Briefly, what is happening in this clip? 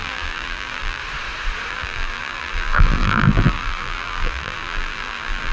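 Steady rush of falling and running water from a small waterfall and the stream feeding the pool.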